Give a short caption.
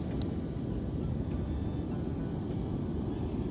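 Heavy surf breaking on the beach, a steady low rumbling noise, with wind buffeting the microphone.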